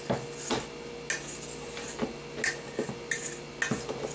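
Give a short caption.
A metal spoon scraping and clinking against a stainless steel mixing bowl as pie filling is scraped out, mixed with the clicks of a hand-cranked can opener, in irregular clicks and scrapes over a steady low hum.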